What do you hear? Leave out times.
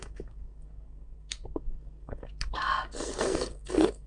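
Close-miked eating of whole cooked red shrimp: wet sucking at the shrimp heads and crunchy bites on the shell, with chewing in between and a few sharp clicks of shell.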